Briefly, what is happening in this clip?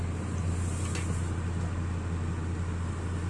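Kerosene stove burning steadily.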